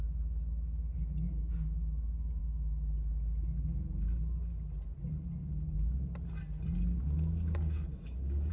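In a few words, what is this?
vehicle engine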